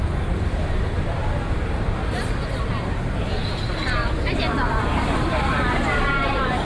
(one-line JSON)
{"title": "中山區正義里, Taipei City - Walking in the streets at night", "date": "2014-02-28 21:35:00", "description": "walking in the Street, Through a variety of different shops\nPlease turn up the volume a little\nBinaural recordings, Sony PCM D100 + Soundman OKM II", "latitude": "25.05", "longitude": "121.52", "timezone": "Asia/Taipei"}